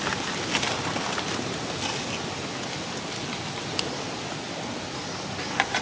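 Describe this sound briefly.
Steady outdoor background hiss with a few faint, scattered clicks and rustles.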